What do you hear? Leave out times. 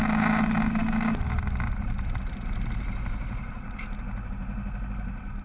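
Kawasaki Ninja 250 parallel-twin engine running with wind noise on the bike-mounted camera.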